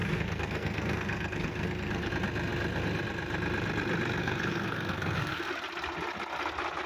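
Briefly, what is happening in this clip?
Sonalika DI-50 RX tractor's diesel engine running as the tractor works through deep mud.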